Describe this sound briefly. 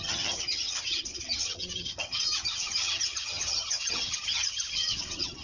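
A flock of zebra finches calling constantly while they feed, a busy chatter of many short chirps overlapping one another.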